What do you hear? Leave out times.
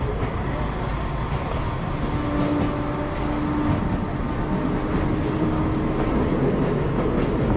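Hakone Tozan Railway electric train running, heard from inside the carriage: a steady rumble of wheels on rails with some clickety-clack. A few short steady hums come and go along the way.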